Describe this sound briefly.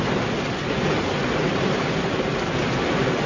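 Steady rain falling, a continuous even hiss without distinct drops or thunder.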